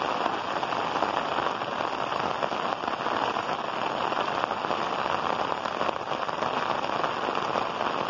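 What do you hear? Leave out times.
Heavy rain falling steadily on clay tile roofs, a dense, even hiss.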